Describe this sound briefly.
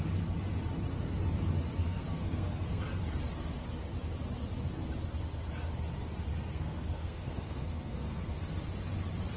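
Steady low rumble and hum inside an oil tanker's wheelhouse as the ship runs through heavy storm seas.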